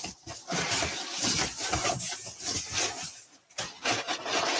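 Rummaging through a cardboard box: irregular rustling with light knocks, turning into a louder, denser rustle about three and a half seconds in.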